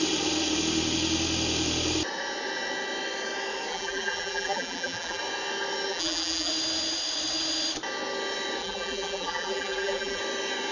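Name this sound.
drill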